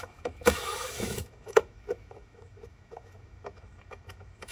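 Cordless drill-driver with a T25 Torx bit backing out the screws of a car's intake cover, running in short bursts: one of about two thirds of a second about a second in, another starting just before the end. Small clicks and taps of the bit and screws come between the bursts.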